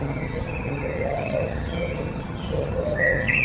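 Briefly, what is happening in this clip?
Birds chirping: a run of short calls sweeping up and down in pitch.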